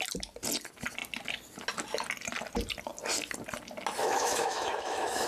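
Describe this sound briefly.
Close-miked chewing of chewy tapioca pearls: wet, sticky mouth clicks and smacks.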